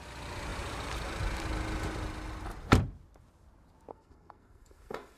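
A car running with a steady low rumble, then a car door slamming shut about two and a half seconds in, followed by a few light clicks.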